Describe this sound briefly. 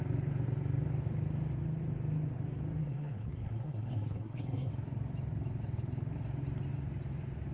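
A motor running steadily with a low droning hum, with faint high chirps and ticks scattered over it.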